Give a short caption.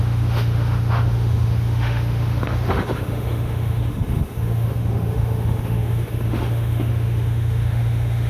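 A motor running steadily with a constant low hum, with a few short clicks and knocks over it.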